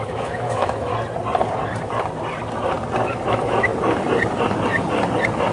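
G-scale garden railway train running along the track, its wheels clicking. From about three and a half seconds in, a short high squeak repeats about twice a second.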